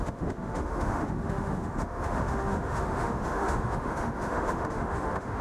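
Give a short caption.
Steady wind buffeting on the microphone and road noise from a moving car, recorded out of its window on a wet road.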